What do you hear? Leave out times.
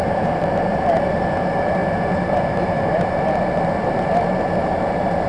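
Cabin noise of an MBB Bo 105 helicopter in flight: its twin turboshaft engines, transmission and rotor make a loud, steady hum of several tones over a low rumble.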